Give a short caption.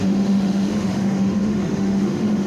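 Ship's hydraulic deck crane running under load, a steady machine hum with a strong low drone, heard from inside the crane cab as the operator works the levers.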